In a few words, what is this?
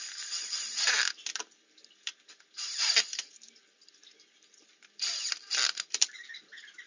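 power drill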